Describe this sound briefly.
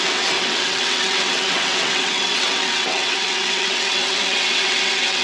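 Canister vacuum cleaner running steadily with a constant hum while its hose nozzle sucks out the shelves of a rolling cart.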